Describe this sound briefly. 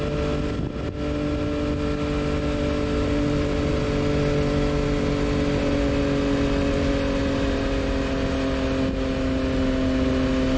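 Liquid-cooled inline three-cylinder engine of a Yamaha MT-09 SP, heard through a full-system M4 aftermarket exhaust while riding. The engine note falls steadily as the bike rolls off and slows.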